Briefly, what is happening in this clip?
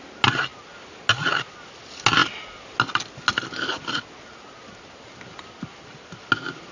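A metal ladle stirring thick food in a small cooking pot, knocking and scraping against the pot.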